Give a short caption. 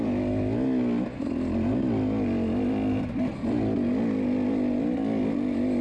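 Off-road racing dirt bike engine running hard, its pitch wavering up and down as the throttle is worked, with brief drops when the throttle is rolled off.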